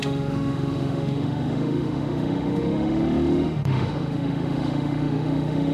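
Small motorbike engine running steadily while riding, rising in pitch as it speeds up a little past the middle, with one sharp knock at about four seconds in.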